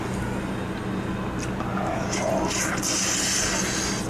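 A man slurping up a mouthful of jjajangmyeon noodles, a short loud hissing slurp about three seconds in, over a faint steady hum.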